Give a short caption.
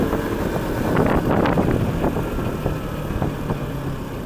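Single-cylinder engine of a KTM RC sport bike running under way, with wind rushing over the rider's microphone.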